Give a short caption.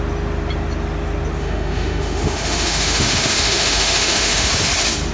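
Heavy engine running steadily at the coiled tubing rig.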